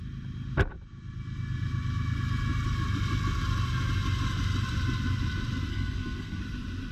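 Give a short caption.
Diesel-electric locomotives of a CSX double-stack container train approaching.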